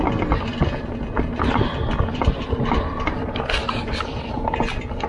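Lectric XP folding fat-tire e-bike rattling over rough dirt: a run of irregular small knocks and clatter over a low rumble.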